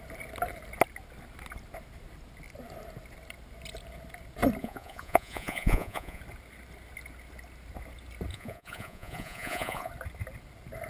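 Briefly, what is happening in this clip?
Muffled water sloshing and gurgling picked up by a camera in an underwater housing just below the surface, with scattered sharp clicks and knocks.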